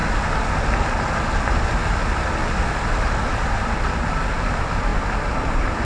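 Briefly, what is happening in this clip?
Many fountain jets splashing steadily into a basin, a constant rush of falling water.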